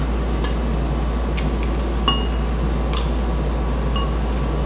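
Metal spoon and fork clinking and scraping against a bowl while scooping food, several separate clinks, some ringing briefly, the loudest a little past two seconds in, over a steady low hum.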